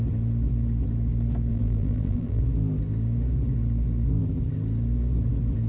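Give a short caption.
1976 Datsun B210's 1.4-litre four-cylinder engine idling roughly, heard from inside the cabin.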